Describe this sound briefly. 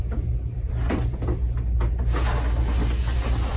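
Clothes and a pet stroller being handled.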